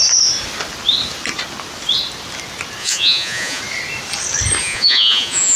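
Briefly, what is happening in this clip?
Several woodland songbirds singing, one chirping and warbling phrase after another with short gaps between. Occasional soft, low thuds sound beneath them.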